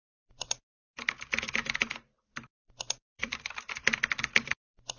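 Computer keyboard typing: two quick runs of keystrokes and a few short separate clusters of key clicks between and after them, with dead silence in the gaps.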